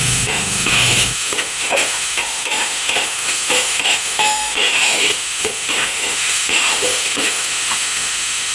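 Matchstick-cut carrots and scrambled egg sizzling in a hot metal wok while a metal spatula stirs them, with frequent quick clicks and scrapes of the spatula against the pan.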